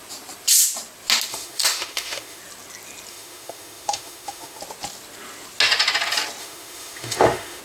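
Screw cap twisted off a plastic bottle of carbonated orange soda: a short, loud hiss of escaping gas, then two sharp clicks from the cap. Later, a longer rustling hiss and a brief clatter as the bottle and glass are handled.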